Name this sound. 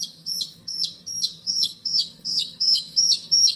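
chick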